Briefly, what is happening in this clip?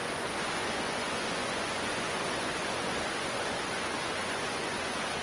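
Heavy rain falling steadily on garden trees and plants: a dense, even hiss with no thunder claps.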